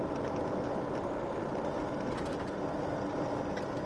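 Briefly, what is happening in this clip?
Straight-six Detroit Diesel Series 60 EGR engine of an MCI D4500 commuter coach running steadily.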